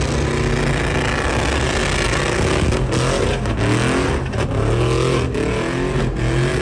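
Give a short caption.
Chevrolet Silverado pickup doing a burnout in circles: its engine held at high revs with long swells up and down as the rear tyres spin.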